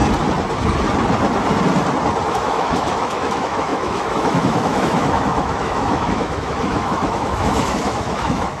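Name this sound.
train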